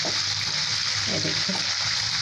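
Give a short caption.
Chopped onion sizzling in hot oil in a non-stick kadai while a wooden spatula stirs it, with a steady hiss and scattered light scrapes and taps from the spatula. The onion is being only lightly sautéed.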